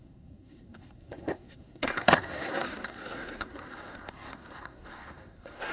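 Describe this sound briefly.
Skateboard on an asphalt street.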